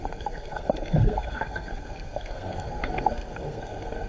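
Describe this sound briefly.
Water noise recorded with the microphone underwater: a steady, muffled rush with a few dull knocks at irregular intervals.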